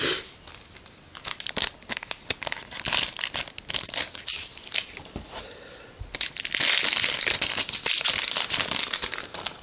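Foil trading-card booster pack wrapper crinkling and being torn open, with crackles throughout and a louder, longer stretch of tearing and rustling about two-thirds of the way in.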